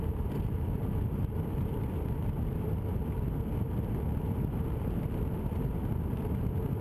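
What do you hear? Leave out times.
Steady low rumble of wind buffeting a moving camera's microphone, mixed with rolling noise from travelling along a paved trail, with a faint steady hum underneath.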